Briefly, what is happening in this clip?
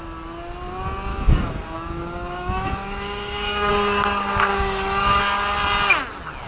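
Electric motor and propeller of a small foam flat-plate RC plane whining, the pitch rising and falling with the throttle. It grows much louder as the plane comes in low and close.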